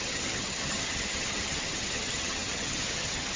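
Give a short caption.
Steady rush of a tropical forest waterfall and stream.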